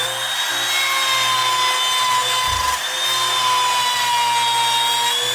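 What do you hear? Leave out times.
RYOBI MTR-42 trim router running as it routs a slot along a board, its motor whine sagging and recovering in pitch again and again as the bit cuts.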